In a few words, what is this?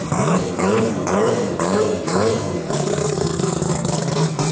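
rotary engine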